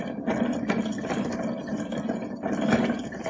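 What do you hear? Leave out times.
Hand-cranked zaguri reeling frame turning: its metal gear wheel and spinning wooden reel run with a steady mechanical whir as thread winds onto the reel.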